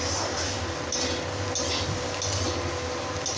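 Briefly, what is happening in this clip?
A metal spatula scraping and clinking against a steel kadai as fried potatoes and onions are stirred and tossed, with a light sizzle underneath.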